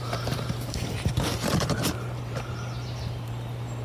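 A steady low hum with a short burst of scuffing or knocking about halfway through.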